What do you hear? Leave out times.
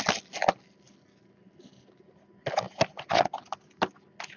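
Cardboard trading-card boxes and foil pack wrappers handled on a table.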